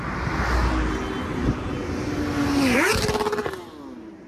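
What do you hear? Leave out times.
Motor vehicle engine running and revving, its pitch swooping sharply up and down several times.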